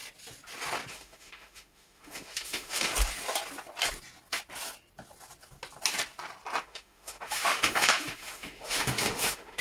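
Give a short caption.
Scissors cutting through sheets of pattern paper, with the paper rustling as it is handled. It comes in irregular stretches broken by short pauses.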